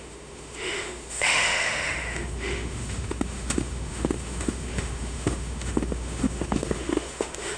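Light crunching of footsteps in fresh snow, a scatter of small crackles, with a short breathy rush about one and a half seconds in.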